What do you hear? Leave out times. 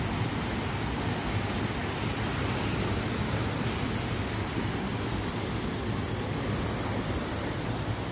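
Waterfall pouring over rock into a pool: a steady rush of falling water.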